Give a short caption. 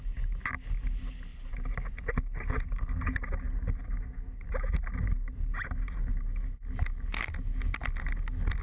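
Windsurf board planing across choppy water: wind buffeting the board-mounted camera's microphone as a steady low rumble, with water rushing past and many short slaps and knocks of chop against the board.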